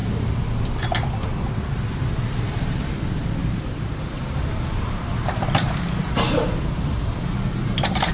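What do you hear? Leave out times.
Dishes and utensils clinking a few times, short bright strikes of metal or crockery, over a steady low rumble.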